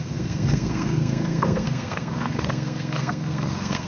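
A steady low hum fills the background, with a few faint light taps and rustles of a picture book's pages being handled and turned.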